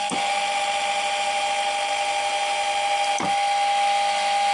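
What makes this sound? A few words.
linear actuator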